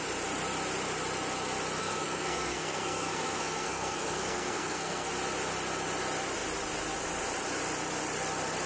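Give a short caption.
Chipper shredder driven by a small petrol engine, running steadily at speed while leafy tea branches are fed into its hopper and shredded.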